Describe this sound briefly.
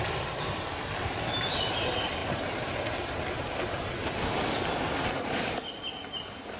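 Outdoor forest ambience: a steady high-pitched insect drone over rustling leaves and undergrowth as leafy banana stalks are carried through.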